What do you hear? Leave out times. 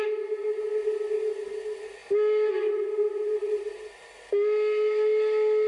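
Sound module of a Kiss model of an HSB class 99.23 steam locomotive playing its sampled steam sounds through the loco's speaker. First comes a steady hiss of steam that grows slowly louder.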